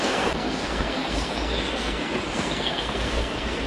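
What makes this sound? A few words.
river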